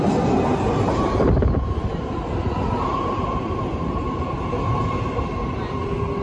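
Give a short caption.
A new BART Fleet of the Future train pulling into an underground station platform.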